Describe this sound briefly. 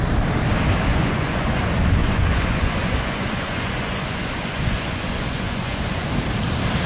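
Ocean surf breaking on the beach: a steady rush of small waves, with wind buffeting the microphone.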